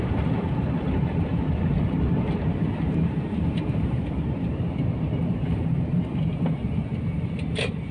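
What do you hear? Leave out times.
Road and engine noise heard from inside a moving car: a steady low rumble that gradually eases off.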